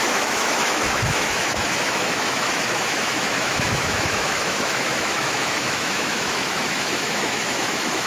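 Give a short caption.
Steady rushing of a rocky stream, water flowing over and between boulders.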